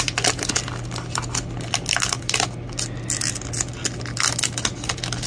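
Clear cellophane overwrap on a perfume box crinkling and crackling as fingers pick at it and try to peel it off. The crackles come in short spells: one right at the start, another around two seconds in, and a third about four and a half seconds in. A faint steady low hum runs underneath.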